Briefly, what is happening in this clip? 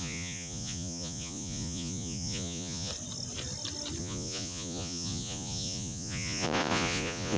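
Steady high-pitched chirring of insects, with a few faint clicks.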